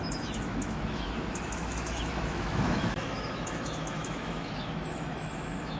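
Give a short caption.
Steady low mechanical hum over a rumbling background noise, with small birds chirping repeatedly throughout.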